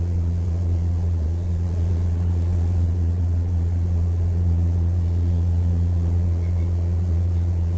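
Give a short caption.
Single-engine light propeller plane's engine and propeller droning loudly, heard from inside the cabin.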